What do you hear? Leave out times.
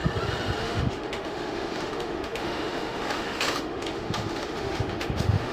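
Remote-control toy car's small electric motor whirring steadily as it drives over a tile floor.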